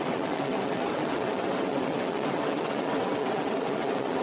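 Rubber-tyred Santiago Metro Line 1 train running at speed through a tunnel: a steady, even noise with no breaks.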